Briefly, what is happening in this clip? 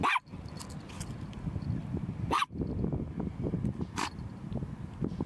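Chihuahua barking: two drawn-out yelps that fall in pitch.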